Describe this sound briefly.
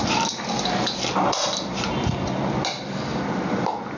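A small metal spoon stirring a bowl of grated coconut mixture, scraping and clinking against the bowl at an uneven pace.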